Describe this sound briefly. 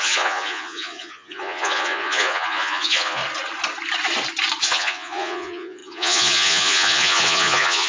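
Tap water running and splashing into a steel bowl of soaked black chickpeas in a steel sink, with hands swishing the chickpeas as they are rinsed.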